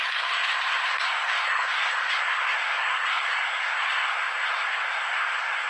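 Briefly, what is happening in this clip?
Steady hiss from a trail camera's microphone with a faint high whine.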